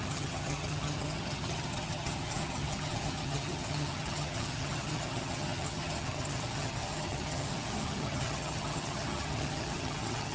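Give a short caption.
Jacobs seven-cylinder radial aircraft engine idling steadily, without a propeller.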